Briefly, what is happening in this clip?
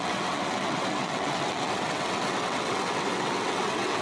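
Dodge pickup's 318 V8 with a one-barrel carburetor running steadily at a raised warm-up idle. Its automatic choke has just opened on its own.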